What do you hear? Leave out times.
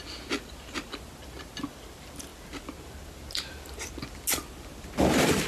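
Close-miked chewing of fresh cucumber, with many short crisp crunches.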